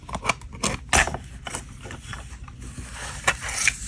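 Clear plastic cassette case being handled and opened and the cassette tape taken out: a run of small plastic clicks and rattles, with one sharp snap about a second in.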